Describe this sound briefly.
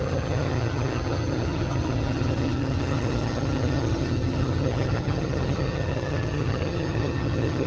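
Caterpillar D6R XL bulldozer's diesel engine running steadily under load.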